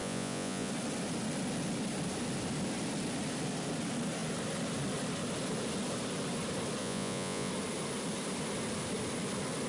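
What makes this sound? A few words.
waterfall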